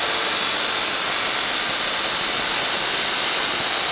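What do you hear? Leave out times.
Electric bench saw with a circular blade running steadily while it cuts through a large horse conch shell, a continuous high-pitched grinding hiss.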